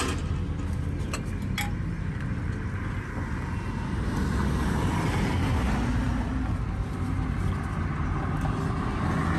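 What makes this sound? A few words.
utensils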